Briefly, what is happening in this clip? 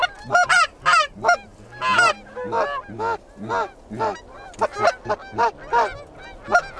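A flock of Canada geese honking, many short calls overlapping one another.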